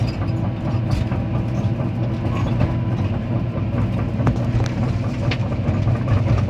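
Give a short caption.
Kobelco SK200 excavator's diesel engine running steadily under load, heard from inside the cab, with frequent small rattles and clicks from the machine as it carries a large boulder in its bucket.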